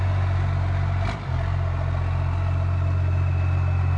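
1989 Dodge D250's 5.9-litre 12-valve Cummins diesel idling steadily through a 5-inch straight pipe and 8-inch stack: a low, even rumble. A short click and a brief dip in level come about one and a half seconds in.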